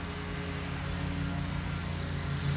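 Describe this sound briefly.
Steady low mechanical hum of a running motor, with a slow throb in it.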